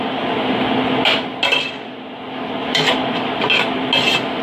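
Metal spoon stirring chicken pieces in sauce in a stainless steel pot, clinking sharply against the pot about six times at uneven intervals.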